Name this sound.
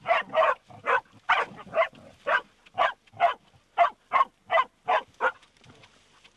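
dog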